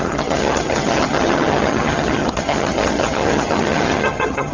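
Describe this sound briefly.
Aerial fireworks bursting overhead: a string of sharp, irregular cracks and bangs over a steady crackle.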